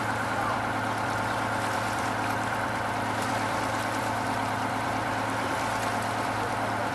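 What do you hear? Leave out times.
Landing craft's engine running steadily under way, a constant low hum with no change in speed, heard on board.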